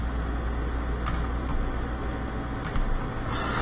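Three faint, sharp computer mouse clicks, two close together just past a second in and one near three seconds, over a steady low electrical hum.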